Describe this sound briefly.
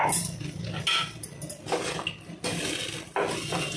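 A spatula stirring thin, watery gravy in a non-stick kadai, knocking against the pan several times with short scrapes in between.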